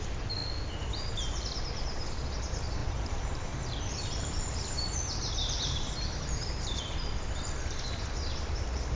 the river is small here, a car is passing nearby.
SD-702, Me-64, NOS.
10 January, 15:20